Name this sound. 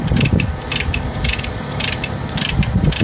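ratchet wrench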